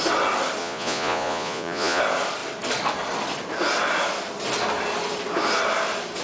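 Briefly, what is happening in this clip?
Vintage Heidelberg Windmill letterpress platen presses running in production.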